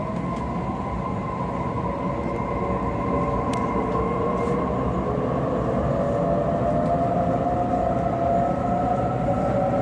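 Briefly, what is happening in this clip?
Sydney Trains Waratah A set at a platform.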